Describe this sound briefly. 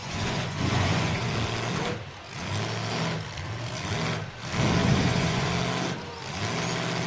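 Demolition derby car engines running and revving, their pitch rising and falling several times as the jammed-together cars push against each other. The sound drops out briefly a few times.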